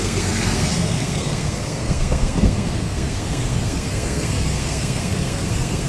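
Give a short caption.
Street traffic, mostly motorcycles and cars, passing on the road alongside: a steady hum with a few louder swells as vehicles go by, and some wind rumble on the microphone.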